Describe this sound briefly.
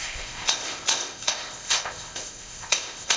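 Hand tool scraping and rubbing along a concrete beam.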